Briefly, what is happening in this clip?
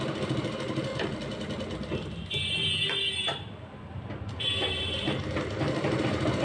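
Sewing machine stitching a seam in quick continuous runs.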